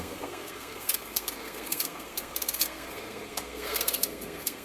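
A potato being peeled by hand: quick scraping strokes of the blade across the skin, coming in short irregular clusters.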